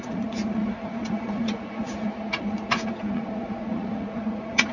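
Scattered light clicks and taps of gloves, torch and metal tubing being handled while positioning for a weld, over a steady low hum. A sharper click comes near the end.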